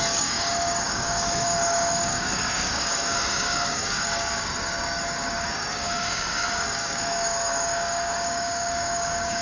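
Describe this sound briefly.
Blade 180 CFX electric RC helicopter spooling up for flight.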